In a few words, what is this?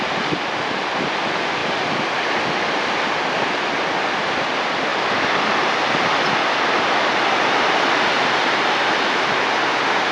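ocean waves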